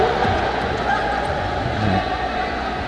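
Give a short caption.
Basketball bouncing on a hardwood court during play, over the steady hum of a large indoor hall with faint voices.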